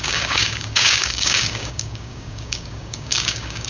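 Small plastic zip bags of diamond painting drills crinkling and rustling as a hand rummages through a pile of them, in irregular handling noises with a few sharper crackles.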